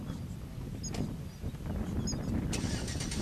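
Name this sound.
wind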